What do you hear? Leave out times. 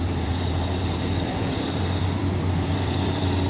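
Heavy diesel trucks passing close by, their engines running steadily with a low drone.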